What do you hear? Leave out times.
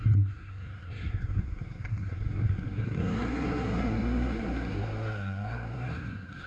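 Small off-road motorcycle climbing a rocky trail.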